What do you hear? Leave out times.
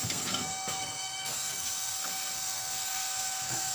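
Steady compressed-air hiss with a steady whine at a pneumatic tyre changer while its bead breaker blade presses into the tyre sidewall. Scattered knocks and rubs come as the tyre is turned by hand to break the bead.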